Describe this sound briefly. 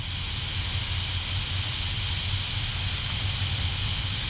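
Motorcycle engine running steadily as the bike is ridden along a road.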